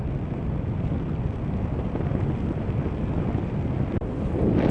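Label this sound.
wind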